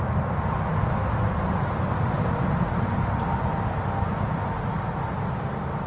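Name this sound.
ambient noise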